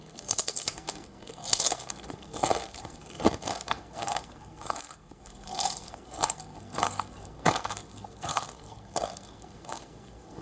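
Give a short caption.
Tortilla chips being bitten and chewed, crunching over and over.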